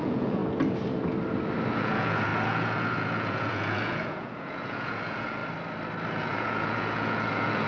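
Tractor engine running steadily as a newly assembled tractor drives off the assembly line, over factory machinery noise, with a sharp clank about half a second in.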